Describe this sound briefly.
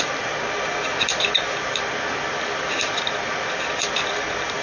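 Tiny miniature kitchen knife cutting through small pieces of raw carrot, the blade clicking crisply against the wooden cutting board.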